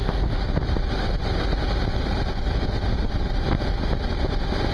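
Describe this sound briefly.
Suzuki V-Strom 650 ABS V-twin engine running at a steady cruise, mixed with steady wind and road noise.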